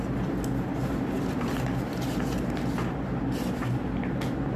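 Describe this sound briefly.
Utility knife blade slicing and shaving a bar of pink Lux soap: irregular short scrapes and clicks as the blade cuts and the thin soap slices break off, over a steady low hum.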